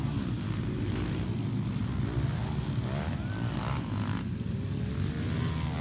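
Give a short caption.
Underbone motorcycle engines racing on a dirt track, their note rising and falling again and again as the riders accelerate and ease off.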